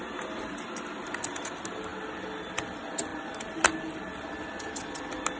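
Precision screwdriver clicking and scraping in the screw holes of a hollow plastic toy dinosaur as its Phillips screws are undone: scattered light ticks, with one louder click about three and a half seconds in, over a steady faint hiss.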